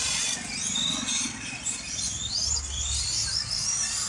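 Small birds chirping and twittering in quick, curling high whistles, over a low rumble.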